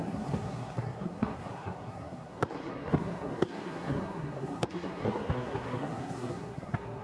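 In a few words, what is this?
fireworks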